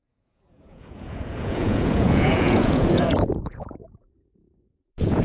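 A rushing sound swells up over about two seconds, then is cut off and fades away. After a second of silence, wind starts buffeting the microphone.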